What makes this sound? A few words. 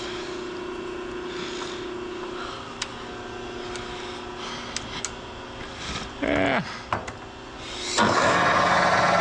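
milling machine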